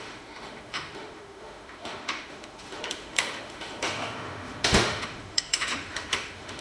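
Metal hand tools clinking and knocking on a front suspension strut's top mount as the centre nut is put on and turned down on the shock absorber rod, during reassembly with a new top-mount bearing. The loudest knock comes about four and a half seconds in, followed by a quick run of small clicks.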